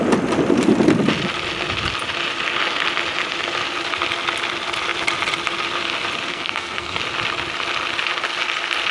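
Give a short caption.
Bicycle tyres rolling across the wooden plank deck of a trail bridge, a loud low rattle.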